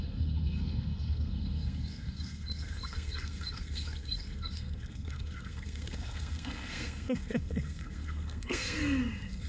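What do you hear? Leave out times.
Hungarian vizsla wading in shallow water.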